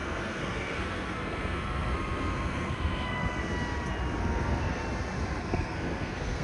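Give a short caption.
Embraer E190's twin jet engines winding down after shutdown.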